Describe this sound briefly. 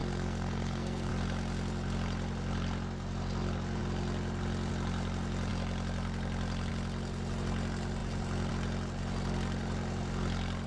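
A 45 hp utility tractor's engine running at a steady speed as the tractor drives, heard from the operator's seat close to the upright exhaust. The sound dips briefly a few times.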